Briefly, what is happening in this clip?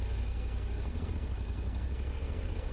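Yamaha XSR700's CP2 270-degree parallel-twin engine through an SP Tadao Power Box Full RS full exhaust, running at low revs while the bike rolls slowly; a steady, low exhaust note with only small changes in engine speed.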